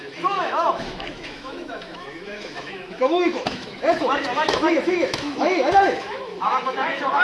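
Voices and chatter of spectators around a boxing ring, with four sharp smacks in the middle of the stretch: boxing-glove punches landing during an exchange.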